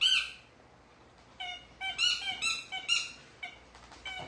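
Dog whining and yelping in a quick series of short, high-pitched squeals during play, a dog giving way submissively to another.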